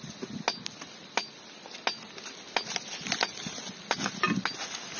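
Small hammer knocking at limestone rock to free a plant's roots: about eight sharp, evenly paced blows, one every two-thirds of a second or so.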